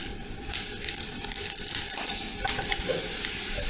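Chickpea gnocchi searing in a frying pan: a steady sizzle with scattered sharp crackles.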